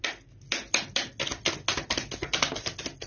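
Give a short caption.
Tarot deck being shuffled by hand.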